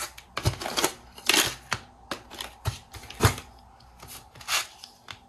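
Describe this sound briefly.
Plastic toy fruits and vegetables from a play kitchen set clicking, knocking and rubbing against each other and a plastic bowl as they are handled.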